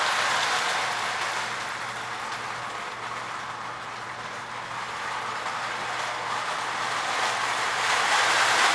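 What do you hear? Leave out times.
Marx 897 lithographed tin toy train running around its track with a steady metallic clatter of wheels and cars. It fades as the train runs away on the far side of the loop.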